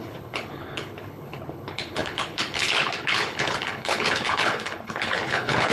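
Plastic packaging of a soft plastic fishing bait crinkling and rustling as it is opened by hand. A few scattered clicks at first, then busier crackling from about one and a half seconds in.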